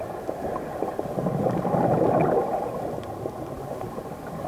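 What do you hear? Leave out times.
Muffled underwater sound heard through an action camera's waterproof housing.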